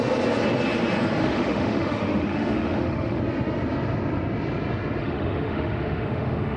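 Turbofan engines of a Flybe Embraer jet airliner climbing away after takeoff: a steady jet roar with a faint whine on top. It slowly fades and grows duller as the aircraft moves off.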